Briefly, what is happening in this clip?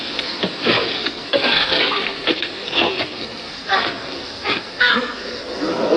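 Action-film soundtrack.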